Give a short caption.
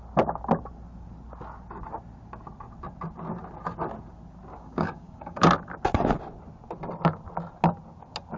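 Irregular clicks, knocks and scrapes of a hard plastic battery-backup case being handled while its brass outlet leads are tugged and pried at by hand.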